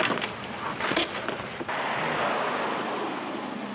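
Two sharp clicks about a second apart, then a steady hiss of outdoor background noise that slowly fades.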